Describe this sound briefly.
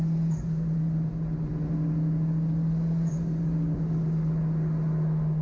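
Car engine droning at steady cruising revs, heard from inside the cabin over tyre and road rumble.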